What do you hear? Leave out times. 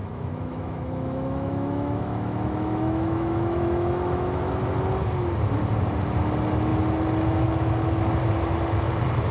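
2011 Corvette Z06's 7.0-litre LS7 V8 driven hard on a road course.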